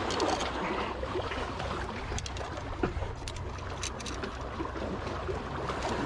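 Steady wash of water along a rocky shore, with scattered close clicks and rustles as a landed pink salmon is handled on the rocks.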